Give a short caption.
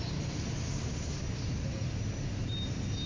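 Steady low rumble of distant street traffic.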